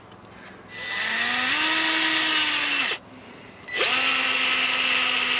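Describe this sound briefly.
AEG BS 12 C2 12 V cordless drill-driver driving a 90 mm lag screw into a log, its motor whining under load in long runs. It stops briefly a few times.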